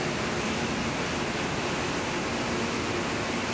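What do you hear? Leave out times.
Steady, loud machinery noise of a running paper machine: an even hiss with a few faint steady hum tones, unchanging throughout.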